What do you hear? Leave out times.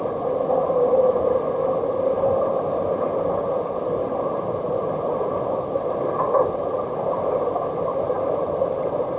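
Muffled underwater pool noise heard through a submerged camera's housing: a steady wash with a faint hum.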